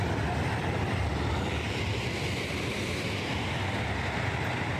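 Ocean surf washing onto a rocky beach, a steady rush, under a heavy low rumble of wind buffeting the microphone.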